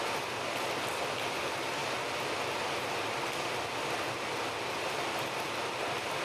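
City bus with its diesel engine running as it creeps across a wet terminal forecourt, heard as a steady, even hiss and rumble.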